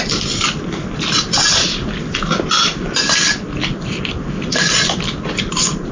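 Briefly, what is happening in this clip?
Metal spoons clinking and scraping against stainless-steel plates during a meal, in frequent, irregular clicks.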